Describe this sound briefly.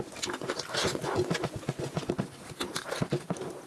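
Mukbang eating sounds played back at triple speed: a fast, dense stream of wet chewing, lip smacking and crunching. Fingers scrape food across a steel plate among them.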